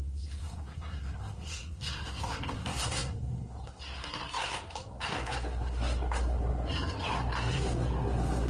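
Pages of a picture book being opened and turned, a series of short paper rustles and scrapes over a low steady hum.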